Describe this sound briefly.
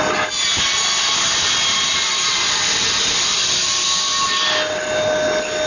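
Homemade table saw's circular blade cutting a veneered particleboard strip, with a vacuum cleaner running on the dust hose.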